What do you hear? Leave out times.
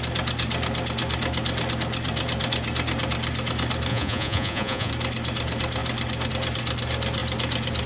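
Milling machine running with its cutter skimming the deck face of a Kawasaki X2 650 jet ski cylinder: a steady motor hum and high whine with rapid, even ticking from the cut.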